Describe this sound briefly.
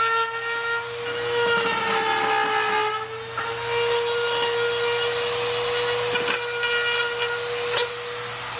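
Dremel rotary tool running at high speed, cutting a slot in a plastic bumper with a steady high-pitched whine whose pitch sags now and then as the bit bites.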